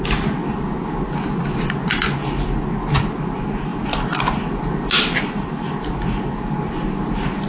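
Small plastic clicks and taps from a DPM 816 handheld coating thickness gauge as a battery is fitted into it: a handful of scattered sharp clicks, the loudest about five seconds in.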